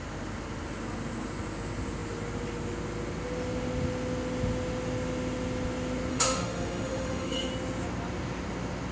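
Heavy construction machinery running steadily, with a low hum and a faint held whine through the middle. A single sharp click about two-thirds of the way through.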